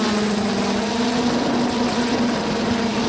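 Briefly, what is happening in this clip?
Quadcopter's four 880Kv brushless motors and 9-inch propellers buzzing steadily in flight, heard from the onboard camera over a rushing noise from the propeller wash. The pitch wavers slightly as the motors adjust their speed.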